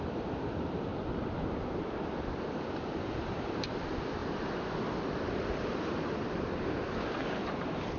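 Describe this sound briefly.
Ocean surf washing in over a shallow beach, with wind buffeting the microphone.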